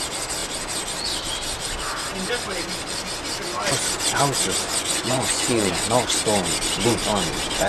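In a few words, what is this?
file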